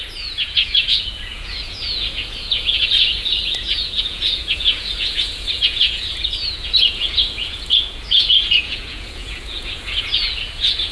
林投村, Huxi Township - Birds singing
in the woods, Birds singing, Sound of the waves
Husi Township, 澎20鄉道